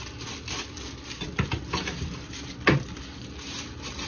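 Plastic bag crinkling and rustling as a bunch of fresh coriander is handled in it, with scattered light clicks and one sharp click about three seconds in.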